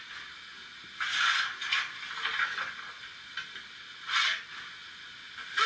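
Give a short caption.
Sound-decoder steam effects from a Märklin Trix 22960 BR 96 Mallet model steam locomotive.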